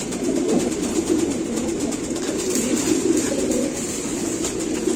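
Many domestic pigeons cooing together in a loft, a continuous low, wavering warble of overlapping coos.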